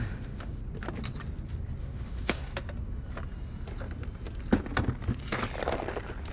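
Scattered sharp knocks and clinks of hard objects, with a denser clatter near the end, over a low steady rumble.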